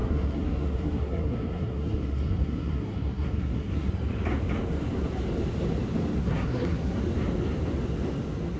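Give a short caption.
New York City subway train running on elevated track.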